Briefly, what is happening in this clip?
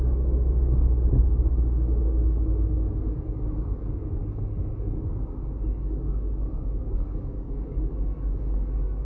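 Steady low rumble of a car's engine and tyres heard from inside the cabin while driving.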